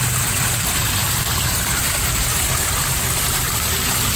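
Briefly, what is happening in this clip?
Small backyard pond waterfall splashing steadily into the koi pond.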